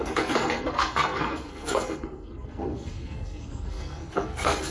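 Wooden jacquard handloom clattering as the weaver works it: sharp wooden knocks and rattles, a busy cluster in the first two seconds and another sharp knock near the end.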